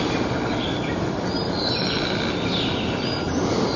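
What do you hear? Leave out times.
Birds chirping and calling faintly now and then over steady low outdoor background noise.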